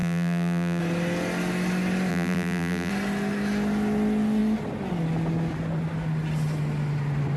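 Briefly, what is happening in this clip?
Car engine heard from inside the cabin under hard acceleration.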